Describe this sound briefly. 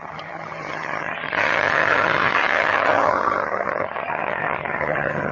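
Farm tractor coming up along the road.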